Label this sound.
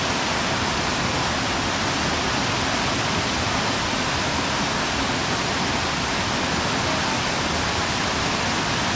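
waterfall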